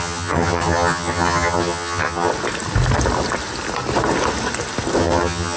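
Beef ribs simmering in their braising liquid in a nonstick skillet on low heat: steady bubbling with many small scattered pops. A wooden spatula stirs through the ribs, with a few soft low bumps from the pan and meat.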